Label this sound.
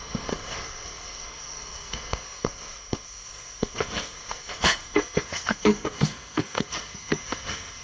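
insects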